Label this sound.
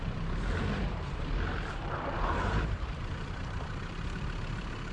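diesel engine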